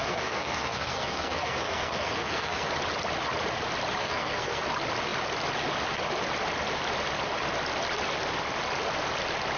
Stream, Bird sounds
Zoom H2n MS+XY